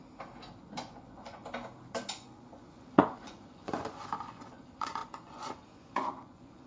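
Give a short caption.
Kitchen knife knocking on a wooden cutting board while cutting food by hand: a dozen or so irregular, uneven taps.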